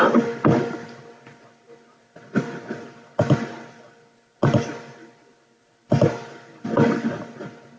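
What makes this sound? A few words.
knock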